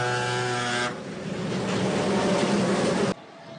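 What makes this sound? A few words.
train horn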